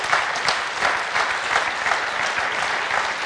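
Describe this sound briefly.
Audience applause: dense, steady clapping from many hands.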